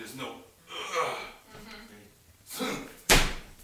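Low voices, then a single sudden heavy thump about three seconds in, the loudest sound here, with a short boom in the low end.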